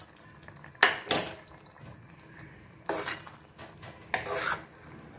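Steel ladle stirring and scraping through a wet mix of tomato gravy and flat beans in an aluminium pot, in about four short separate bursts of metal scraping on metal.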